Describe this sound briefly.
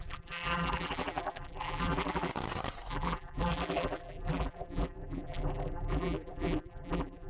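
Refrozen shaved ice being bitten and chewed close to a clip-on microphone: a dense, continuous run of crisp, crackling crunches.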